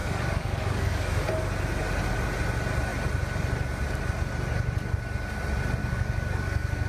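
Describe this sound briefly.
Diesel engine of a 20-ton Shantui SR20M single-drum road roller running steadily as it compacts stabilised soil, with a low rumble and a thin steady whine over it.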